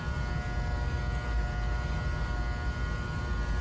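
A steady machine hum with a constant low rumble underneath, unchanging throughout.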